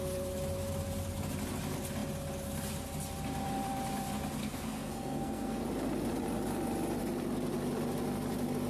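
Vibrating table under steel concrete door-frame moulds running with a steady mechanical hum, shaking the fresh concrete to compact and settle it. Its pitch drops just before the end.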